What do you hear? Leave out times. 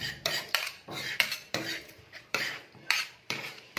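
Two metal spatulas chopping and scraping on the steel cold plate of a rolled-ice-cream pan, in rapid, uneven taps with scraping between them. They are mixing mint and dates into the cream base as it freezes.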